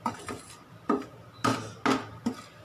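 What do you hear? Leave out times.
Steel spoon clinking and scraping against a stainless steel plate while stirring idli podi powder.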